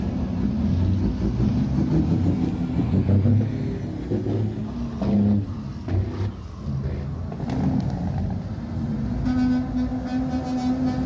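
Diesel engines of heavy semi-trucks running and rumbling as they move past at parade pace. A long steady tone joins near the end.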